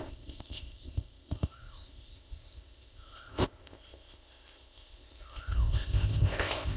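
A bird repeats a short whistled note that rises and then falls, about every two seconds, over small handling clicks. From about five and a half seconds in, low rustling and thumps build as someone moves through grass.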